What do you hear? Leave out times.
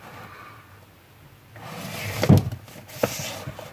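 Blu-ray cases being slid out of and pushed back into a tightly packed row on a wooden shelf: irregular scraping and rubbing, broken by sharp knocks as the cases tap against each other and the shelf.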